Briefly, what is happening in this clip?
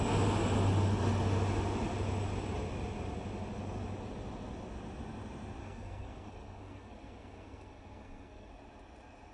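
Great Western Railway HST (Class 43 diesel power cars with Mark 3 coaches) passing through a station at speed.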